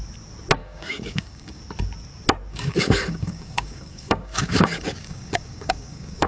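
A blade chopping into wood: four sharp strikes roughly two seconds apart, with lighter knocks and scraping between them.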